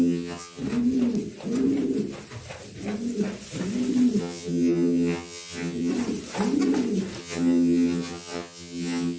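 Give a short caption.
Newborn goat kids bleating.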